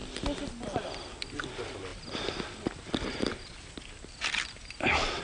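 Footsteps walking through grass, with faint voices in the distance.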